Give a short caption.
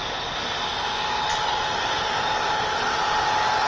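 Model passenger train running on its layout track: a steady rumble and clatter of its wheels and motor.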